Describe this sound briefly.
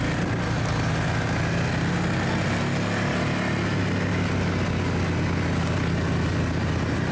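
Quad ATV engine running steadily under way, heard from on board the machine, its note holding fairly even with only small rises and dips in speed.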